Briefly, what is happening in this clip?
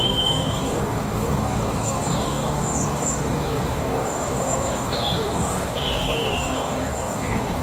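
Small birds singing and calling.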